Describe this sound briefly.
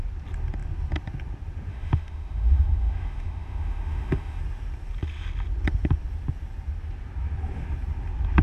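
Wind buffeting a GoPro's microphone during a powder ski descent, a steady low rumble over the hiss of skis through snow.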